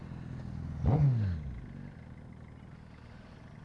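A motorcycle passing close by about a second in, its engine note dropping in pitch as it goes past, over the steady hum of an idling motorcycle engine.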